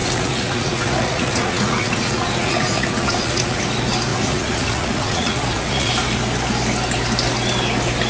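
Water trickling and splashing steadily in aquarium tanks and their filtration, over a constant low hum.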